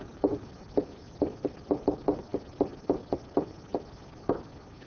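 Pen stylus tapping and knocking against a writing surface as a word is handwritten: about fifteen short, irregular knocks, stopping a little before the end.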